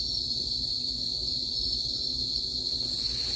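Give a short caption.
A steady, high-pitched chorus of night insects trilling without a break.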